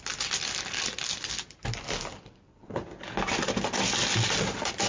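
Plastic bags crinkling and rustling as they are handled, in irregular bursts with short pauses, loudest about four seconds in.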